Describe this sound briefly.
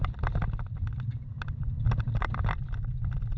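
Vehicle driving slowly over a rough, rutted dirt road, heard from inside the cab: a steady low engine and road rumble with frequent irregular knocks and rattles as it jolts over the bumps.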